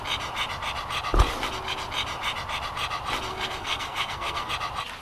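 A dog panting fast and evenly, with one low thump about a second in.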